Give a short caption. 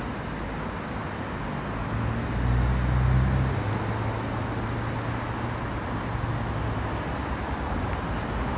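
Road traffic on a city street: cars driving past.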